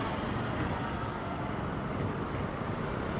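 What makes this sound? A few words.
traffic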